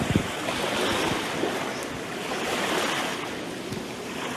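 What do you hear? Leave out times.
Small waves breaking and washing up a sandy shore.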